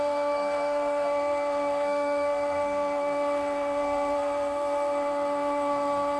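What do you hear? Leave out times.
A television football commentator's goal cry.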